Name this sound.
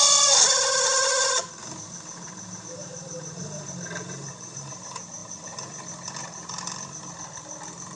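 electric drill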